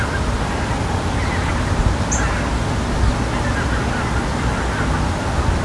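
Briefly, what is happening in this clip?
Steady rain hiss over a low rumble, with faint, scattered bird calls and a few brief high chirps.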